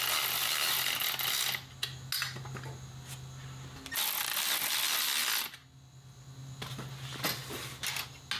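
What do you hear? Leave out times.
Folding steel-tube body panel work stand being unfolded and set up: scattered metal clinks and clanks from its legs and chain.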